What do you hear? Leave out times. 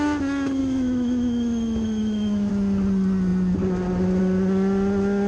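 A US Legend Car's Yamaha motorcycle engine, heard from inside the cockpit, revving up along each straight and dropping as the driver lifts for the turns.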